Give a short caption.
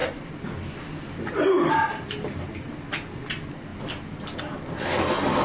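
A man slurping spicy jjamppong noodles.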